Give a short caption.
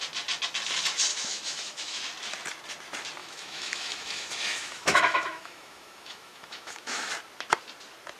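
A monitor lizard's claws scrabbling on the glass and frame of its enclosure.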